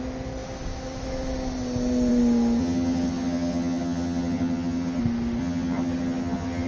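Electric RC plane's brushless motor and propeller whining steadily overhead, one held tone that swells to its loudest about two and a half seconds in, with light wind noise underneath.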